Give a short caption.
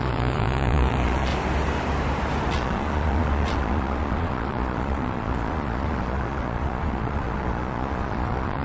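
Steady road traffic noise from cars and trucks on a nearby road.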